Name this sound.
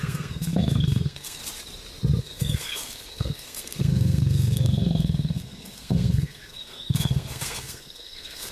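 leopard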